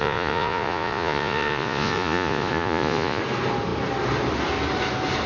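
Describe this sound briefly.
Boeing 777 freighter's two GE90 turbofans at take-off thrust as it lifts off and climbs away: a loud, steady jet rush with a thin whine that slowly falls in pitch.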